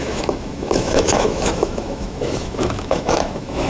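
A small white cardboard box being opened by hand: soft rustling scrapes of card sliding and flaps folding back, with a scattering of small sharp ticks.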